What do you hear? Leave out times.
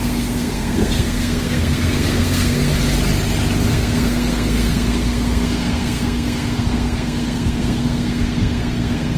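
Steady rumble of passing vehicle traffic with a constant low hum.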